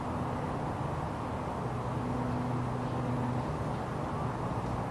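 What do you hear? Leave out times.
A motor running steadily, with a low drone under a rushing noise.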